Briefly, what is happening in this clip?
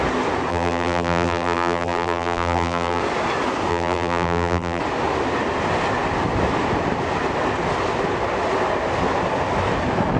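Freight train's horn sounding a series of short blasts as the train approaches.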